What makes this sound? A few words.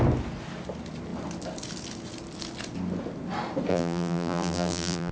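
thuds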